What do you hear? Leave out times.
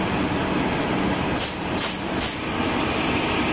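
Zichai in-line marine diesel engine running steadily, a loud, even mechanical din filling the engine room.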